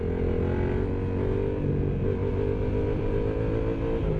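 Yamaha MT-07's 689 cc parallel-twin engine with an aftermarket Arrow exhaust, heard on the move under fairly steady throttle; its note changes right at the end.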